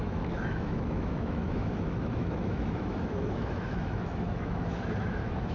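Steady background rumble of a large shop interior, with a low wash of ventilation and store noise and faint, indistinct voices.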